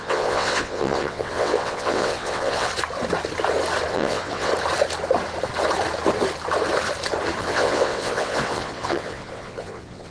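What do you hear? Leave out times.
Water splashing steadily as legs flutter-kick at the surface of an inflatable pool.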